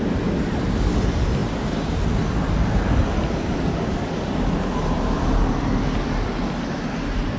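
City street traffic noise: a steady rumble of passing road vehicles.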